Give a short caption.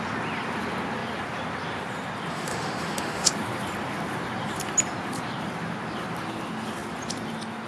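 Steady outdoor background hiss with a few sharp, scattered clicks of a sparrow's beak pecking at seed and peanuts on a wooden board.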